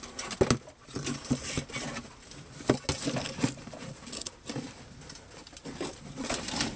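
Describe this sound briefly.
Rain pattering, with irregular knocks, clicks and rustles from a hand moving through rusted metal parts and wiring.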